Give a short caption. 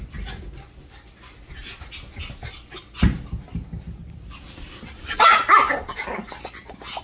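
Pomeranian barking in short, sharp, high yaps.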